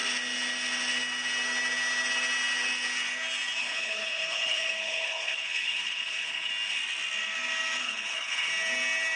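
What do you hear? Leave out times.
A router motor on a CNC router table runs with a steady high whine while it cuts clear plexiglass. Under it.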